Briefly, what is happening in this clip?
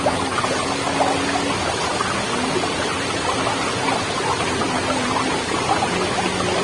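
Fast-flowing irrigation channel water rushing and trickling steadily.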